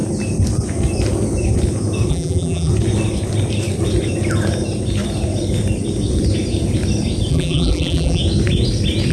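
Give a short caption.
Small birds chirping and calling over and over above a steady high insect drone.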